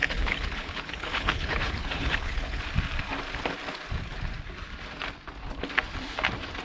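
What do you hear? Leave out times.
Mountain bike riding over rocky desert trail.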